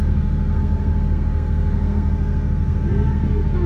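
Steady engine and road drone of a car driving, heard from inside the vehicle. A short voice-like sound rises and falls near the end.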